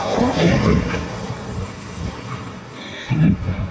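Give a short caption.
Street sounds heard while walking along a city street with a phone, with traffic passing.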